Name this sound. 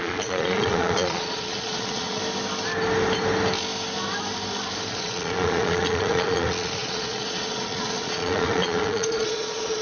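disc grinder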